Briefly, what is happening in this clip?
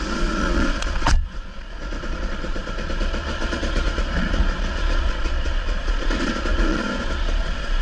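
Dirt bike engine revving up and down as it is ridden off-road, the pitch rising and falling with the throttle. Sharp knocks and clatter break in a few times.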